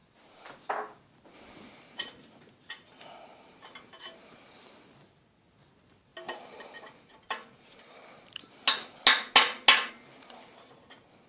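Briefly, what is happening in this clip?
A large hammer striking a steel bar wedged up under a seized piston in a Ford flathead V8 block, to knock the crown off the stuck piston. After some light clinks, a few lighter blows come.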